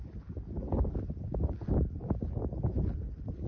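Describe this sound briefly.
Irregular low rumbling and buffeting, typical of wind on the microphone outdoors, with a faint steady high hiss.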